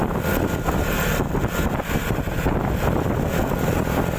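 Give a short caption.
Motorcycle engine running steadily at road speed, heard from the rider's seat, with wind and road noise; its pitch shifts a little as the speed changes.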